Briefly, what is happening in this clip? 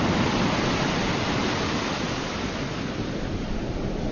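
Wind buffeting the microphone over the rush of water from a moving boat.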